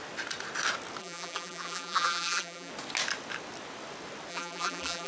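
Hard clear-plastic iPhone case (Speck Shades) being handled and turned over in the hands: scattered light plastic clicks and brief rubbing, with a sharper click about two and a half seconds in and another near the end.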